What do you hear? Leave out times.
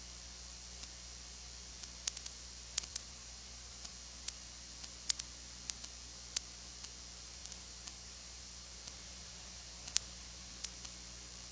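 Recording noise only: a steady hiss and a low hum.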